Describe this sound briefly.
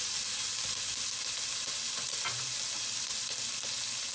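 Diced onion, garlic and ginger sizzling steadily in a non-stick frying pan while a wooden spatula stirs them, scraping and tapping against the pan.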